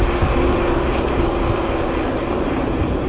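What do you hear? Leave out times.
Wind rushing over the camera microphone, with the tyres rolling on the dirt trail, as a mountain bike coasts downhill.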